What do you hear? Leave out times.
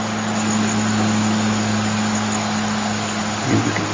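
Steady, high-pitched insect trill.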